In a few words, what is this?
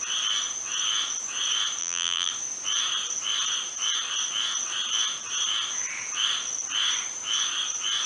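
frogs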